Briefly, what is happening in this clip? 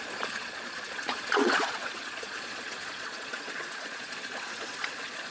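Steady trickle of water running into a fish pond.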